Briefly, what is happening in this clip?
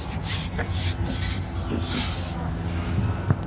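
A carbon fishing pole rubbing as it is slid out through the hands.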